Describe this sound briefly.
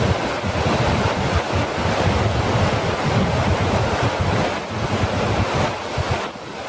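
A large, powerful waterfall: a dense, steady rush of falling water with a heavy low rumble underneath.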